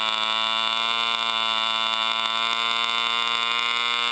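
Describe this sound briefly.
Model airplane glow engine, a .60-size two-stroke ("Super 60") running on nitro fuel and turning a propeller, runs at steady high revs with a loud, high whine.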